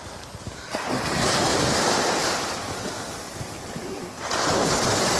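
Small sea waves breaking and washing up a sandy beach, in two surges that swell and fade a few seconds apart.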